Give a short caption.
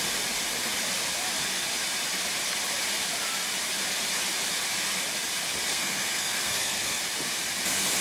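Steady, loud hiss of steam from a railway steam locomotive standing nearby, changing in level at a couple of points.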